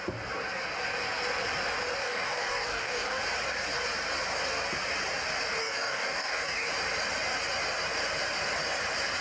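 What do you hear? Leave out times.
Band sawmill cutting lengthwise through a red meranti log.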